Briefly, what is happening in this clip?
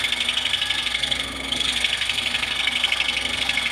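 Scroll saw running, its reciprocating blade cutting slowly into a wooden board with a steady, fast buzz of strokes.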